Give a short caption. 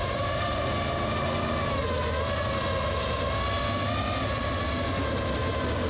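FPV racing quadcopter's T-Motor Velox V2 1950 kV motors and propellers whining steadily, the pitch wavering slightly as the throttle changes, over a low rumble from the sprint cars' engines.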